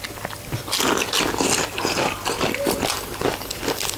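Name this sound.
chewing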